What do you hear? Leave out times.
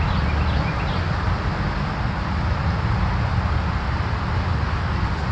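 Steady outdoor background noise, a low rumble with hiss above it.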